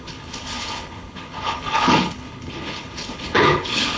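Broom sweeping a laminate floor with soft brushing, and knocks from the broom and plastic dustpan against the floor: one about two seconds in and a loud, sharp clack near the end.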